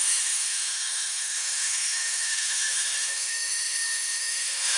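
Handheld angle grinder grinding a steel pipe: a steady high whine over a harsh grinding hiss, the pitch sagging slightly near the end as the disc is pressed harder.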